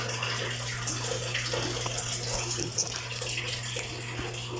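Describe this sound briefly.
Steady running water with a constant low hum from aquarium filters running in the reptile room's tanks.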